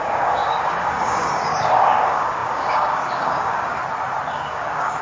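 Outdoor rural ambience: a steady rushing noise with a few faint bird chirps over it.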